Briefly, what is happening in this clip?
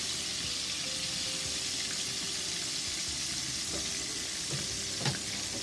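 Battered chicken pieces frying in hot oil in a pot on the stove.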